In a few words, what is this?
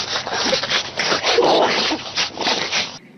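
dog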